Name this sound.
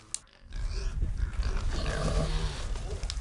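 human growl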